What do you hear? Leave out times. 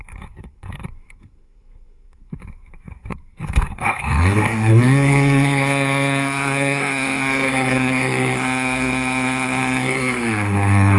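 The engine of a propeller-driven RC model aerobatic plane, heard from a camera mounted on the plane.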